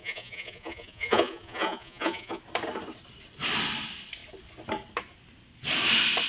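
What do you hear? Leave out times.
A toothbrush scrubbing carbon-fouled EGR and intake parts in a basin of gasoline, in many short rubbing strokes.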